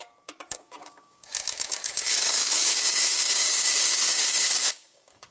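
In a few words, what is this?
cordless ratchet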